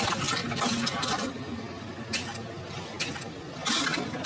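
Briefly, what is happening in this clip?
Hard plastic shells of battery-powered computer mice cracking and snapping under a car tyre, with splintering clicks.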